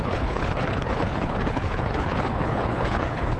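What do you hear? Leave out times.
Steady wind rush buffeting the onboard camera's microphone of a HobbyKing SkyEye FPV plane in flight, mixed with the drone of its electric motor and propeller.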